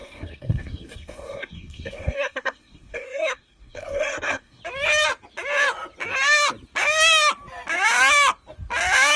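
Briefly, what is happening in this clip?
A rooster held by hand just after being caponized, squawking loudly.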